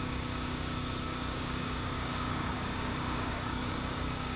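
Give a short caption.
A small engine running steadily at constant speed, with an even hum.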